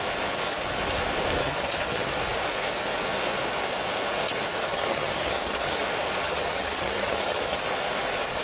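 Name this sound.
insect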